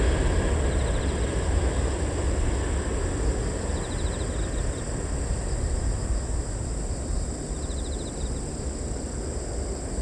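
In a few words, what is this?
jet airliner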